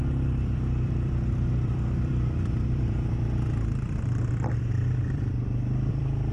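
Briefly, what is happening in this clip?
Off-road vehicle engine running loudly and steadily, its pitch rising and falling a little as it drives.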